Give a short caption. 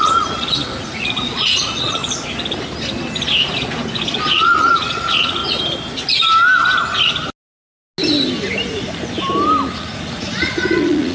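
Birds chirping and calling, many short notes.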